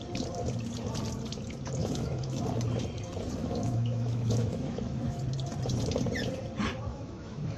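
Water running from a tap into a sink, with splashing as a face is washed by hand.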